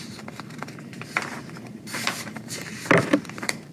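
Scattered rustling and clicking handling noises, with one sharp knock about two and a half seconds in and a smaller click just after it.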